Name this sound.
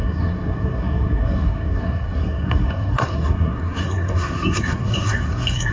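bird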